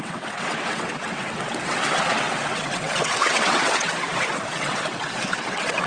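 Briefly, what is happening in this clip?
Shallow seawater washing and splashing at the shoreline, rising in several rushing swells, as a gutted stingray is rinsed by hand in the water.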